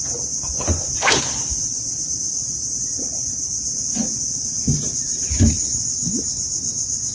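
Steady high-pitched chorus of insects buzzing from the mangrove shore. There is one sharp click about a second in, and a few faint knocks later.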